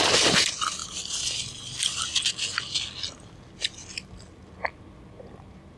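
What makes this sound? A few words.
chewing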